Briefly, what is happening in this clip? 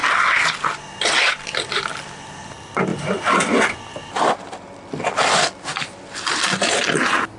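Metal shovel scraping and crunching through hot ash, embers and loose bricks in a brick roasting pit, in irregular strokes, as clay-wrapped beggar's chickens are dug out of the ash.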